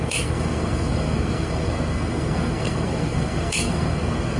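Large steel tailor's shears cutting through suit-jacket wool: three crisp metallic snips a few seconds apart, over a low steady hum.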